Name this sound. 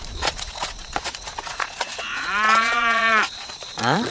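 livestock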